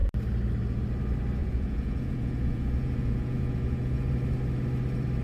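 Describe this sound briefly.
Car driving on the road, heard from inside the cabin: a steady engine drone with road rumble.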